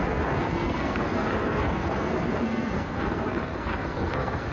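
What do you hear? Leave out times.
Passenger train running along the track: a steady rumble of the moving coach with wheels clacking over the rails.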